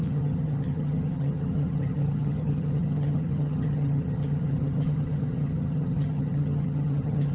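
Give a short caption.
Glass beadmaking bench torch burning steadily with a low, even rumble while glass is melted in the flame.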